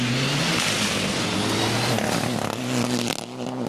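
Rally car driving past at speed, its engine revving and changing pitch as it accelerates. About three seconds in the engine briefly drops off, then picks up again as the car pulls away.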